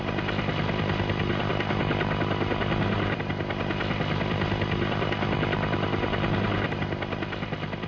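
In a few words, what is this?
mechanical rattle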